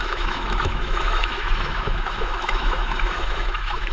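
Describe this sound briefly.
Water rushing and splashing against a kayak's hull as it is paddled along a rippling river, with paddle blades dipping into the water.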